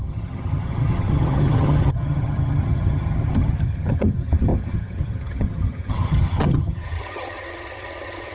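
Handling noise of a GoPro camera being gripped and set in place: a low rubbing rumble with scattered knocks, the loudest bump about six seconds in, then it goes much quieter.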